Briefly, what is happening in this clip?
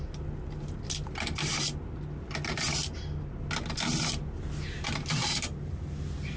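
Scattered sharp metallic clicks and rattles from hand tools and screws as a washing machine's control board is unscrewed and lifted out of its plastic holder, over a steady low hum.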